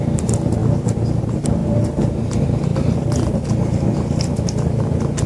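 A tabby cat licking a man's bearded chin and neck close to the microphone: irregular wet licking clicks, a few a second, over a steady low purr.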